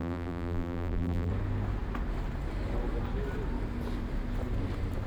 Ascolto il tuo cuore, città. I listen to your heart, city. **Several chapters SCROLL DOWN for all recordings ** - Evening walking without rain in the time of COVID19 Soundwalk
"Evening walking without rain in the time of COVID19" Soundwalk
Chapter LII of Ascolto il tuo cuore, città. I listen to your heart, city
Tuesday April 21th 2020. San Salvario district Turin, walking to Corso Vittorio Emanuele II and back, forty two days after emergency disposition due to the epidemic of COVID19.
Start at 7:22 p.m. end at 4:43 p.m. duration of recording 28’00”
The entire path is associated with a synchronized GPS track recorded in the (kmz, kml, gpx) files downloadable here:
Piemonte, Italia, 21 April 2020, ~19:00